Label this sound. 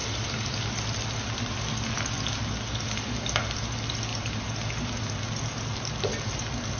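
frying food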